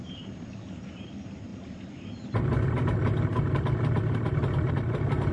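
A small river boat's engine running steadily under way. About two seconds in it turns suddenly much louder, with a strong deep drone.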